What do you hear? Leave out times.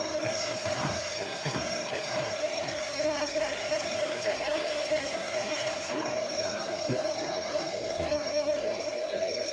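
Bagless cyclonic canister vacuum cleaner running steadily, a constant whine over its rushing suction hiss, with occasional light knocks and bumps.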